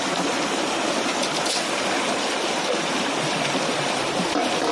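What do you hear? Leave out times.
Steady rush of a small flowing stream.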